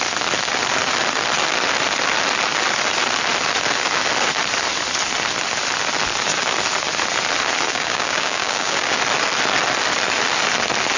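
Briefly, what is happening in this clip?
Heavy downpour beating on a gravel path and the surrounding foliage: a steady dense hiss of rain with scattered sharper drop ticks.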